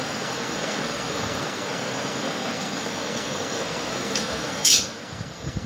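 Steady, even rushing hiss of background noise, like a fan running. About four and a half seconds in there is a single sharp click, and after it the hiss dips for a moment.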